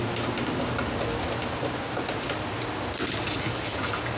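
Pencil tip marking circles on leather through holes in a kydex holster shell: faint, scattered light ticks and scratches, with a sharper click about three seconds in.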